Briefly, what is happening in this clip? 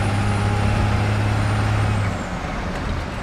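A 12-valve Cummins 5.9 inline-six turbo diesel accelerating through the gears.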